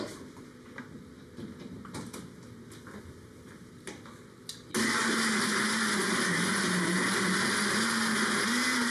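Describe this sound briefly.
Countertop blender blending ice cubes, water, quartered tomatoes and parsley. After a few small clicks.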